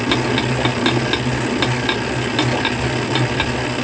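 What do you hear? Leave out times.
Tacx smart trainer being pedalled: a steady hum from the trainer and drivetrain, with a rapid, irregular cracking of small sharp clicks. A cracking noise like this can come from a lack of grease on the spacer or cassette body in the trainer axle.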